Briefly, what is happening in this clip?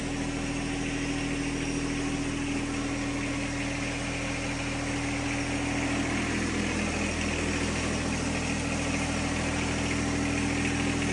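A John Deere sub-compact tractor's three-cylinder diesel engine running steadily at idle.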